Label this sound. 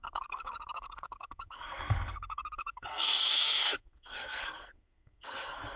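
barn owl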